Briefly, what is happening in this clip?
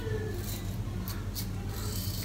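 Gillette double-edge safety razor scraping through a day's stubble under shaving-soap lather, in runs of short, quick strokes with brief pauses between them.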